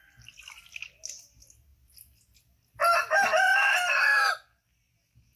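A rooster crowing once: a loud call of about a second and a half, starting about three seconds in, with a brief break near its start and a wavering final note.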